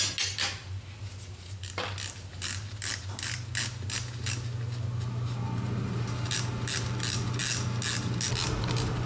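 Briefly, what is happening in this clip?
A socket ratchet clicks in quick runs as the bolts holding the overdrive's solenoid are unscrewed, with a few knocks of metal parts on the bench.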